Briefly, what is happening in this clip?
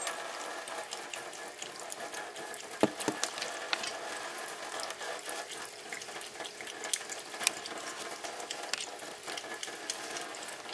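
Thin stream of tap water trickling from a kitchen faucet into a stainless steel sink, a steady splashing hiss.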